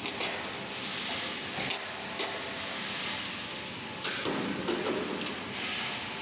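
Factory-floor noise around a JG23-40 mechanical punch press working aluminium scaffold parts: a steady loud hiss with several sharp metallic knocks, and a louder clatter about four and a half seconds in.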